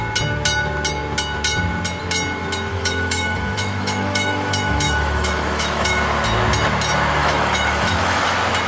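Narrow-gauge diesel locomotive passing close, its engine and wheel noise growing louder from about halfway through. Over it, a level-crossing bell rings rapidly and steadily, about three to four strokes a second, fading under the train noise near the end.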